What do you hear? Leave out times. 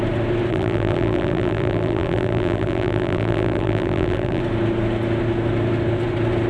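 Glas Goggomobil's air-cooled two-stroke twin engine running at a steady cruise, heard from inside the car as a constant drone with road noise.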